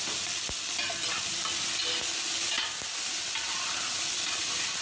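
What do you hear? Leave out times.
Sliced onions, green chili, ginger, garlic and lemongrass sizzling in oil in a stainless steel stockpot while being stirred, with a steady high hiss. A handful of sharp knocks of the stirring utensil against the pot.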